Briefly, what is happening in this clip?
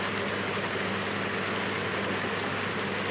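Heavy rain falling steadily, with scattered single drops ticking sharply above the hiss.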